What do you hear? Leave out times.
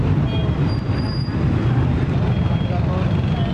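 Busy street traffic with steady engine and road noise, and motorbike and car horns tooting over and over throughout.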